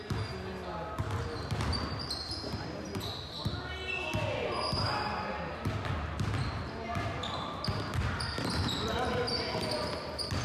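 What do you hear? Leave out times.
Basketball game on a hardwood gym floor: a ball being dribbled and bouncing in repeated short knocks, sneakers squeaking now and then, and players' voices calling out, all echoing in a large gym.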